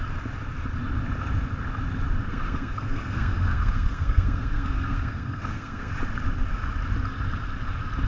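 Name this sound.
wind and water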